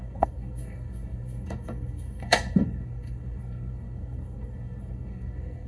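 Clear plastic dust cover of a Crosley C200 turntable being lowered and shut: a few light clicks from the hinges, then two knocks close together about two seconds in as the lid settles onto the base. A steady low hum underneath.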